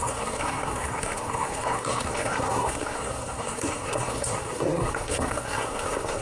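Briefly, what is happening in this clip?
Beef curry with potatoes and carrots bubbling steadily as it simmers in a pot, with a few sharp knocks of a lid or wooden spatula against the pot.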